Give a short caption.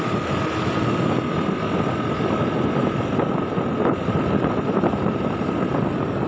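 Motorbike on the move: a steady rush of wind and road noise over the engine, with a steady high whine.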